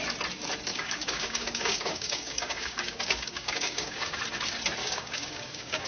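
Ice cubes dropping from a Hoshizaki cube ice maker's evaporator and clattering onto the ice in the bin, a rapid, continuous rattle of small knocks. The machine is harvesting ice again after its frozen evaporator was thawed.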